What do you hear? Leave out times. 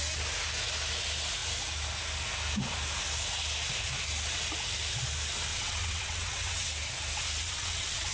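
Deck-wash hose spraying a hard jet of water to wash mud off a freshly raised anchor.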